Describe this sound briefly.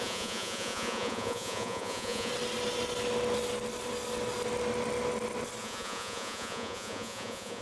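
A fan-driven fogging machine running and blowing out fog: a steady rushing hiss over a steady hum.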